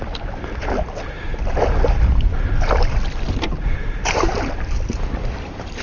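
Wind buffeting the microphone with a steady low rumble, while small waves slap and splash against the kayak's hull about once a second.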